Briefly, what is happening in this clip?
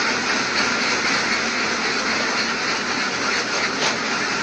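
Steady mechanical running noise from an automatic egg collector for duck cages, its rod elevators and conveyors running, with a few faint light clicks.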